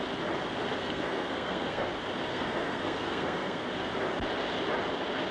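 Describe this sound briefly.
Textile mill machinery running.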